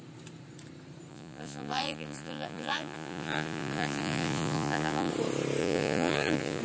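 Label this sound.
vehicle engine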